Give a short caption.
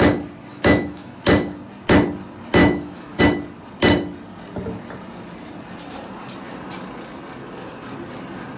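Blacksmith's hand hammer striking orange-hot iron bar stock on an anvil.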